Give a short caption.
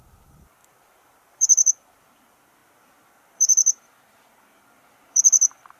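Japanese accentor calling.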